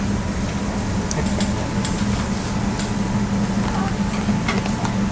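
Steady low hum of kitchen machinery, with scattered light clicks and rustles as a paper takeaway box is handled with plastic-gloved hands.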